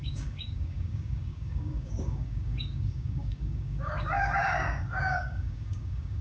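A rooster crowing once, about four seconds in, a call of about a second and a half, over a steady low background rumble with a few faint short chirps.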